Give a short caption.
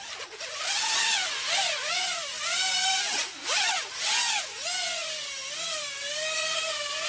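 Racing miniquad's brushless motors and propellers whining in flight, the pitch rising and falling as the throttle changes.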